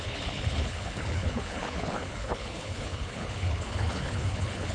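Open safari canter truck driving along: a steady low rumble of engine, tyres and wind.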